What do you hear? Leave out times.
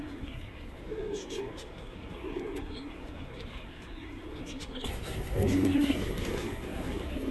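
Pigeons cooing, low soft coos repeating on and off.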